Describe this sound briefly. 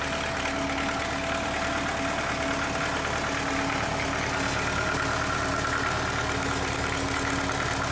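Belarus MTZ-52 tractor's four-cylinder diesel engine idling steadily while still cold from a start below freezing.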